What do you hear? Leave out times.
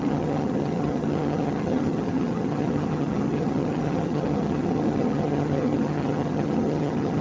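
A steady mechanical drone, like a fan or blower, running loudly, with a handful of brief sharp rips of masking tape being pulled from the roll and torn while the tape is laid.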